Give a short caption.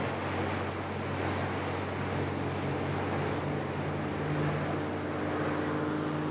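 Fishing boat engines running hard, with water rushing and splashing past the hulls at speed: a steady low drone under a wash of spray.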